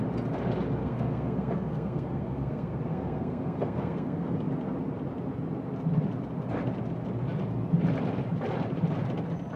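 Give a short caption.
Interior of a moving city bus: the engine's steady low drone with road noise, and frequent irregular rattles and knocks from the bodywork.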